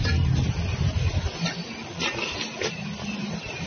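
Steel ladle stirring chicken in masala in an aluminium pot, clicking against the pot a few times, over a steady rushing background noise.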